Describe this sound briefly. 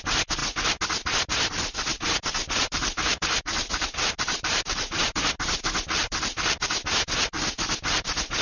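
Dense, even scratching and crackling noise made of many rapid small clicks, starting abruptly out of silence.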